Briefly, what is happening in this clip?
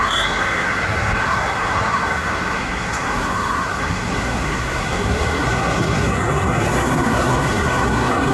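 Dutch ambulance two-tone siren alternating between a high and a low note, heard while the ambulance drives on an urgent call.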